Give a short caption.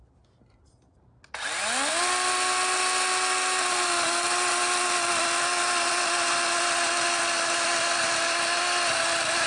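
DeWalt DCCS620 20-volt brushless battery chainsaw cutting through a log: a steady electric motor whine with chain noise.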